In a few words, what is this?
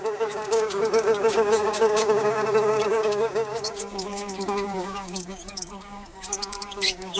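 housefly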